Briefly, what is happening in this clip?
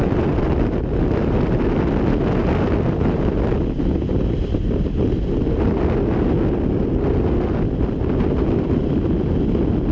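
Loud, steady wind rush on the microphone from the airflow of a paraglider in flight, mostly low and rumbling.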